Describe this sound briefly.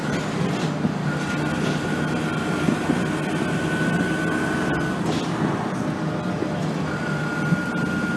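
ADL Trident double-decker bus heard from inside the upper deck while under way: its engine runs steadily with a high whine that cuts in and out. Occasional knocks and rattles come from the body.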